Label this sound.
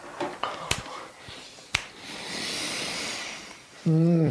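humming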